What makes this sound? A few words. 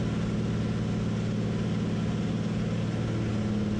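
aircraft engine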